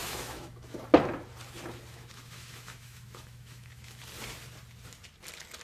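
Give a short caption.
Packing material crinkling and rustling as a cardboard shipping box is unpacked by hand.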